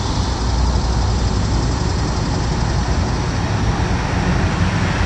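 Steady low rumble and hiss of distant traffic.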